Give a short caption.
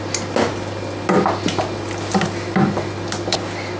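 Kitchen utensils clinking and knocking against a stainless steel cooking pot.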